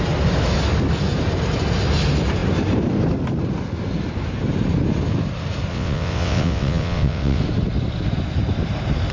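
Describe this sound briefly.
Freight train of autorack cars rolling past close by with a steady low rumble.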